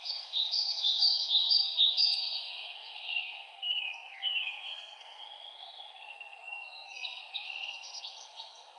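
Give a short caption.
Songbirds singing in short phrases, each a quick run of repeated chirps.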